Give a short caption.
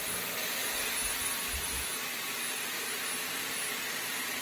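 Vacuum cleaner running: a steady noise with a thin high whine on top, and a few low bumps.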